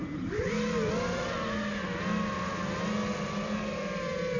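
Motors and propellers of a 5-inch FPV freestyle quadcopter (iFlight Nazgul Evoque F5) whining in flight. Right at the start the pitch drops sharply as the throttle is cut, then rises back within about a second and holds, wavering slightly with throttle.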